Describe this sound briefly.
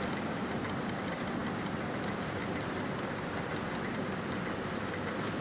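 Yarn winding machine running steadily, its shaft spinning a row of yarn cones as it winds back the yarn unravelled from defective knitted sweater fabric.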